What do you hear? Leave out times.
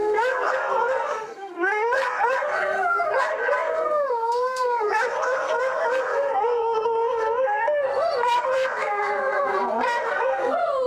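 A Boxer–Malamute mix dog howling in long, wavering howls that rise and fall in pitch. Several howls overlap throughout.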